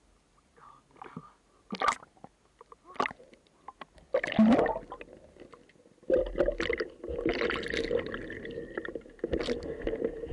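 A few short splashes of water at the surface, then muffled underwater gurgling as a spearfishing diver goes under with his speargun, with a steady hum beneath from about six seconds in.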